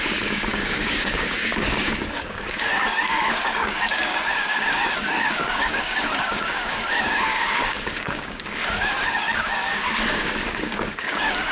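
Electric mountain bike's motor whining under load on a steep climb, in a steady, wavering whine, with scattered clicks and knocks from the bike rolling over rough trail.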